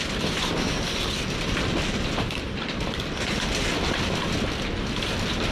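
A knife cutting a slit in a thin plastic cup: irregular sharp snaps and clicks of the plastic giving way, over a steady rushing background noise.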